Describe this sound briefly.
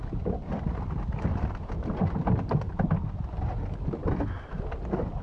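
Wind rumbling on the microphone over an open boat, with irregular knocks and scrapes as a chicken-wire fish trap is hauled over the boat's side.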